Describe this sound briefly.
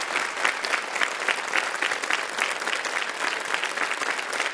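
Studio audience and judges applauding.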